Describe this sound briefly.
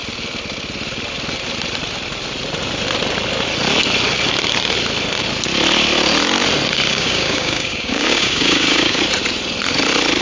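KTM 530 single-cylinder four-stroke dirt bike engine running under constantly changing throttle on a rough trail, with frequent sharp knocks and rattles from the bike over bumps.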